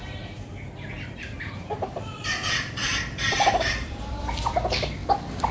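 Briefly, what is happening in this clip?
Red junglefowl clucking as they forage.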